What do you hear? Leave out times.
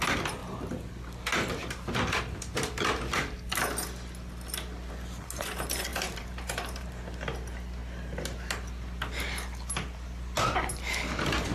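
Door handle and latch hardware rattling and clicking again and again as the handle is worked back and forth.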